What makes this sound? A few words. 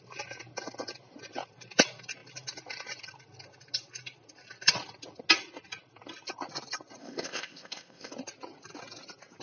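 plastic bag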